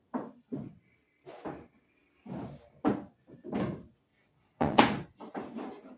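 Irregular knocks and clunks, about a dozen, from work materials being handled and set down on a bare wooden floor; the loudest comes about five seconds in.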